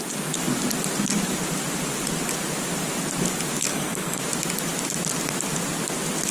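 Falling snow pattering outdoors: scattered light ticks, irregular and a few a second, over a faint steady hiss.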